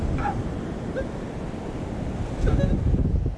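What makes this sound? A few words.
wind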